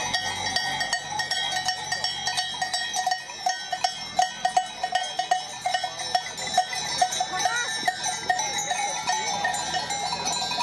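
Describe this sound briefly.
Many bells on a herd of walking goats, clanging and jangling without a break.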